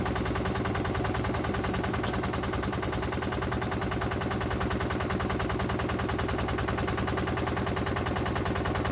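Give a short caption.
Road roller's engine running steadily as the steel drum creeps forward over water balloons.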